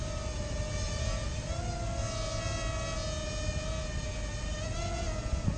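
Parrot Mambo mini quadcopter's propellers whining steadily in flight, the pitch wavering and briefly rising about two seconds in as the motors change speed. A few faint clicks near the end.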